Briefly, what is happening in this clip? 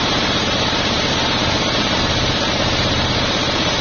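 Large band sawmill running steadily, with a constant low hum and a steady high whine, as a durian wood slab is fed through its blade.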